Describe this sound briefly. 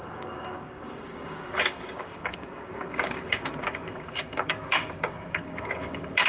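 Ratchet wrench being worked on a bolt.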